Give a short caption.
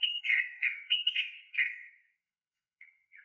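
Female yellow-vented bulbul (trucukan) calling in long runs of rapid, chattering chirps. There are four bouts with short pauses between them.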